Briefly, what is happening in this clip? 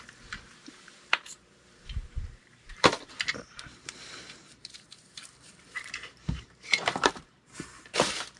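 Hands handling electrical leads and twist-on wire connectors while wiring up a ceiling fan speed control: irregular clicks, rustles and small clinks.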